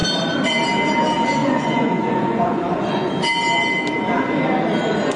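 Hanging temple bells struck several times. Each strike rings on with clear, steady high tones that overlap the next, over the murmur of a crowd.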